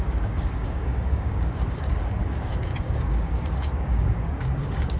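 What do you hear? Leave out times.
Paper being handled for a cut-paper craft: continuous light rustling with scattered small clicks and snips, over a steady low hum.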